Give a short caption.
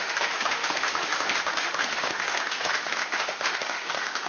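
A roomful of people applauding.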